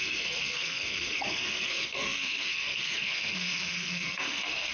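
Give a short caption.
Onions and herbs frying in oil in an aluminium pressure cooker, sizzling steadily.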